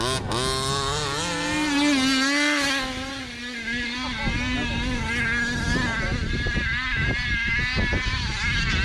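Radio-controlled basher car being driven, its motor running with the pitch rising and falling as the throttle is worked, with a few sharp knocks in the first half-second.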